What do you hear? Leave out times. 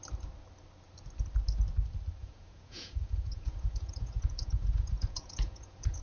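Typing on a computer keyboard and clicking a mouse.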